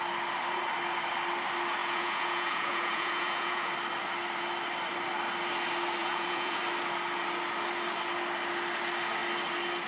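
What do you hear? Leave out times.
Jet engines of Air Force One, a Boeing 747 (VC-25A), taxiing: a steady rushing noise with a constant droning tone, growing slowly louder as the plane comes closer.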